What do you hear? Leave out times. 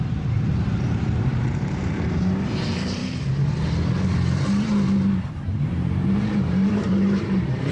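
Vehicle engines running and revving on a dirt lot, the pitch rising and falling repeatedly.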